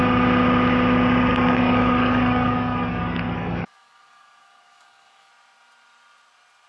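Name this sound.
vehicle engine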